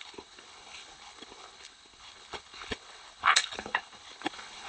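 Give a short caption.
Close-up chewing of crispy fried pork chop, with a few louder crunches.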